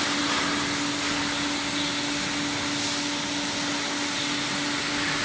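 Steady hum of running industrial machinery: an even noise with a single constant tone held under it.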